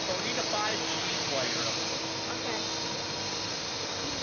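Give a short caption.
Steady mechanical hum of the slingshot ride's machinery, with a low steady tone and a high whine, while the capsule is held before launch.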